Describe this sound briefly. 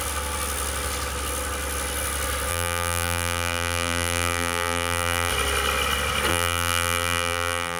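Komatsu hydraulic excavator's diesel engine running steadily as it digs, with a higher whine that grows and fades as the arm works.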